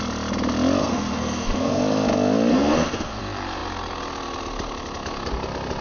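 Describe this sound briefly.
Dirt bike engine running as the bike is ridden, its pitch rising and falling with the throttle.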